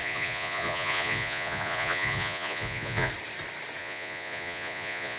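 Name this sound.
frying pan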